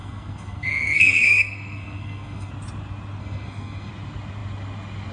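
A train horn gives one short, high two-tone blast of under a second, stepping up in pitch partway through, over a steady low hum.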